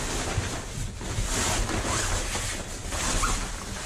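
Fabric motorcycle cover rustling and swishing as it is pulled and spread over the bike close to the microphone, in a few swells of hiss.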